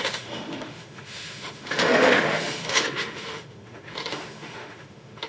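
Drawers being pulled open, rummaged through and pushed shut, a series of irregular slides and clatters, loudest about two seconds in.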